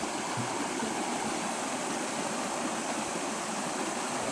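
Shallow creek water running over small rocky rapids: a steady, even rushing.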